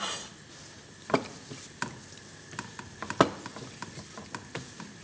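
Hands working flattened dough on a floured countertop. A soft brushing at the start is followed by scattered light taps and three sharp knocks on the counter, the loudest about a second and a half, three and a half and five seconds in.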